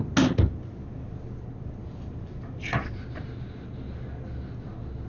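A quick run of about six sharp knocks in just over a second, then a single knock about two and a half seconds in.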